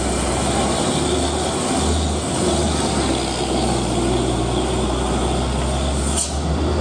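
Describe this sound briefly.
Hino 500 truck's diesel engine running with a steady low drone as the truck drives through a hairpin bend.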